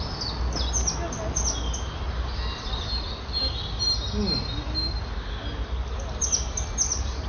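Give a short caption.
A small songbird sings runs of quick, high notes that each fall in pitch.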